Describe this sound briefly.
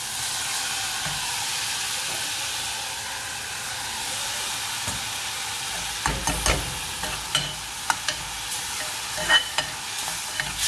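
Chopped onions and tomatoes sizzling in oil in an aluminium pressure cooker.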